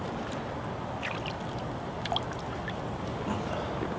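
Steady rush of river water, with a few light clicks of a plastic filter and bottle cap being unscrewed and handled.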